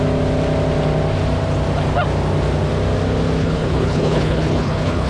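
Wakesurf boat's inboard engine running at a steady pitch while towing a surfer, with the rushing wash of the wake.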